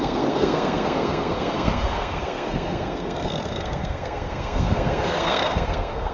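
Small waves washing onto a sandy beach, with wind buffeting the microphone. The wash swells twice, about half a second in and again about five seconds in.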